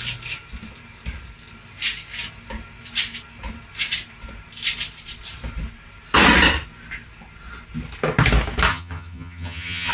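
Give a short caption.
Kitchen tap running into a stainless-steel sink, splashing louder at times as the water hits hands, onion and a blender jar. Small knife clicks as onions are peeled and cut, and two sharp knocks that stand out above the rest.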